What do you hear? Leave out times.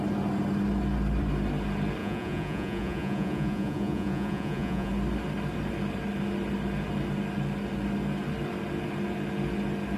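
Hoover Nextra HNWL 7146 front-loading washing machine tumbling a wet duvet during its wash: the drum motor hums steadily.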